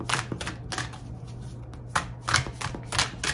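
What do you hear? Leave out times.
An oracle card deck being shuffled by hand: a run of irregular, quick papery flicks and taps.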